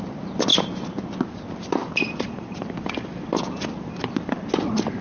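Tennis rally on a hard court: a handful of sharp knocks from rackets striking the ball and the ball bouncing, the loudest near the end, with brief tennis-shoe squeaks and footsteps in between.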